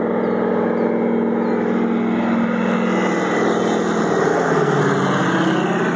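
Low-flying crop-duster airplane passing overhead: a steady engine-and-propeller drone whose pitch drops from about halfway through as it goes by and away.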